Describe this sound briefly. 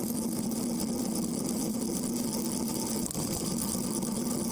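Steady riding noise from a camera mounted on a moving bicycle: tyre rolling on the path and wind on the microphone, a constant low hum.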